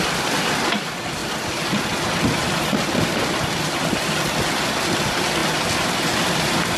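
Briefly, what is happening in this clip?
Envelope gluing machine running steadily, a dense continuous mechanical running noise from its feed and conveyor.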